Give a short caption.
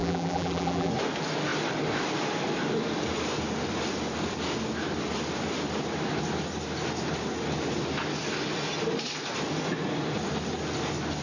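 TRUMPF TruPunch 5000 CNC punching machine punching sheet metal: a rapid, continuous clatter of punch strokes over a steady machine hum.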